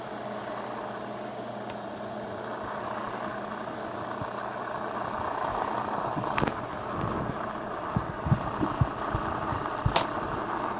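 Steady low hum with a faint hiss. Over the last few seconds come several dull bumps and knocks, handling noise from a hand working close to the microphone.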